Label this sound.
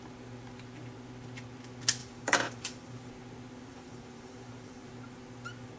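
marker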